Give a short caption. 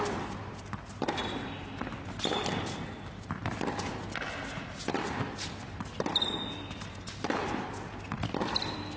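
Tennis rally on a hard court.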